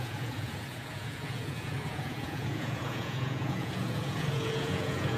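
Steady street noise: a low engine-like hum with an even hiss over it and no single sound standing out. A faint steady tone comes in near the end.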